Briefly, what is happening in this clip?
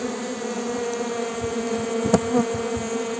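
A dense cloud of uruçu-amarela stingless bees (Melipona) buzzing in a steady drone around the top of an open wooden hive box, the sound of a strong, populous colony.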